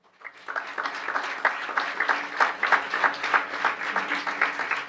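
Audience applauding: many hands clapping, starting about half a second in and quickly becoming dense and steady.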